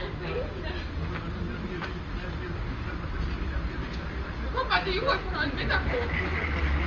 children shouting and playing at the main street in the early afternoon
project: :resonanzen - neanderland - soundmap nrw: social ambiences/ listen to the people - in & outdoor nearfield recordings, listen to the people
3 July 2008, 13:55